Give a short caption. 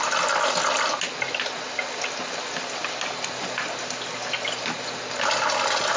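A wooden spoon stirring peppers, olives and tomatoes as they simmer in a watery sauce in a non-stick frying pan. The stirring comes in several short scraping bouts, with scattered small clicks and ticks between them.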